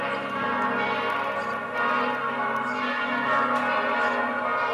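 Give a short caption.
Several church bells pealing together from the belfry, overlapping tones ringing continuously.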